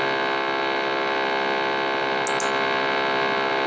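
Steady low electrical hum, with a couple of faint clicks about two and a half seconds in.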